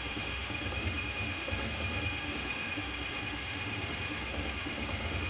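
Cordless drill running steadily against the steel trailer frame, cleaning paint and rust off a spot down to bare metal so the welder's ground clamp makes good contact. A constant whir with a thin high whine that stops abruptly.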